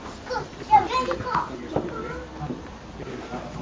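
Indistinct voices of several people talking, some of them high-pitched, with a short knock about a second in.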